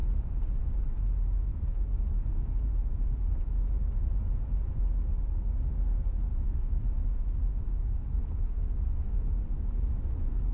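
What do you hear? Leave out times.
Car driving along, a steady low road-and-engine rumble with no change in pace.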